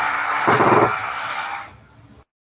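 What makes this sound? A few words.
microphone noise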